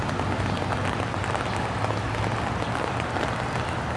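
Steady rain with scattered sharp drop taps, over a low steady rumble from the rear boxcars of a freight train rolling away.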